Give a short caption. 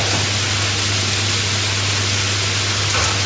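Sliced fennel and shallots sizzling gently in olive oil in a pan, a steady hiss over a low hum.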